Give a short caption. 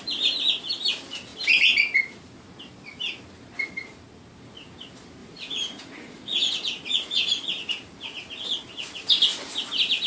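A brood of three-week-old chicks peeping almost without pause, many short high calls overlapping.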